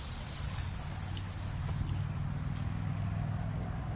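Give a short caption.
Steady low rumble of nearby road traffic.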